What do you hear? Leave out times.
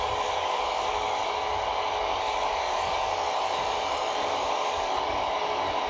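Small electric hydraulic pump of a scale RC loader crane running with a steady whine of several tones over a noise haze, driving the crane as it sets a log on the trailer.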